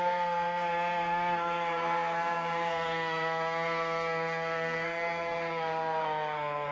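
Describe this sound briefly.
Small two-stroke gasoline engine of a radio-controlled racing boat running hard on the water, its pitch rising and dipping as the throttle is worked.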